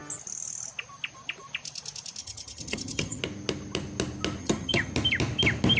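Birds chirping in short falling chirps over a steady high insect trill, with a rapid run of even clicks through the second half.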